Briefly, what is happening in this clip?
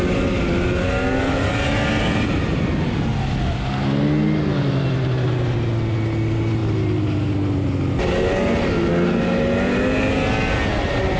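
Yamaha Phazer snowmobile's two-stroke twin engine running on the trail, its pitch climbing and dropping again and again as the throttle is opened and eased off.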